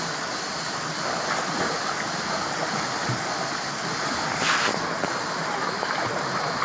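Steady rush of a small waterfall pouring into a rock pool, with the splashing of a swimmer's strokes in the water, one louder splash about four and a half seconds in.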